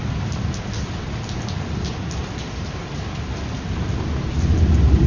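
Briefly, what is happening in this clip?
Steady rain with rolling thunder.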